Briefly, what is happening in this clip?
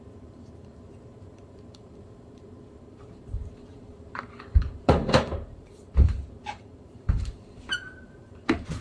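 Silkscreen printing work: a string of scattered knocks, clicks and taps as tools and equipment are handled, some with a short squeak.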